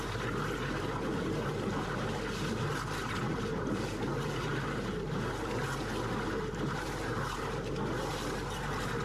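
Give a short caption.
A high-pressure drain jetting unit's engine and pump run steadily while a stream of water gushes down into a fat-blocked kitchen gully trap.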